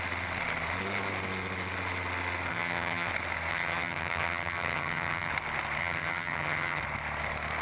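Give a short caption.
Race-tuned Norton Commando 750 parallel-twin engine running hard, heard from on board the motorcycle, with wind rush. Its pitch climbs and drops back several times as the bike accelerates and shifts or backs off through the corners.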